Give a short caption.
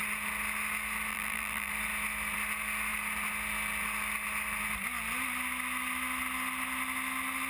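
2008 Yamaha R1's inline-four engine running at road speed, with heavy wind rush over the bike-mounted camera.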